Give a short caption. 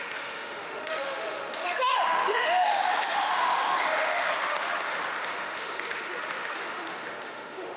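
Kendo fighters' kiai, long drawn-out shouted cries rising and falling almost without a break, echoing in a sports hall.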